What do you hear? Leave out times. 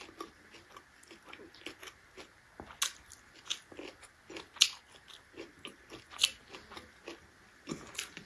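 A person chewing a mouthful of rice with her side dishes, eaten by hand, with short sharp mouth clicks and smacks at irregular intervals.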